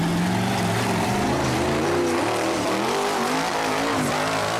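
Off-road vehicle's engine held steady for about a second, then revved up and down repeatedly under quickly changing throttle, dropping briefly near the end before picking up again.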